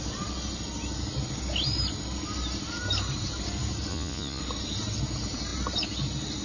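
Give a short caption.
Outdoor ambience: scattered short bird chirps over a steady high-pitched hiss and a low rumble.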